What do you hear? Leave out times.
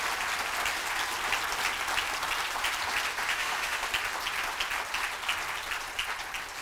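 Audience applauding.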